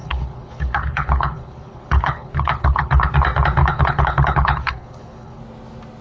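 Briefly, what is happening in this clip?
Keystrokes on a computer keyboard.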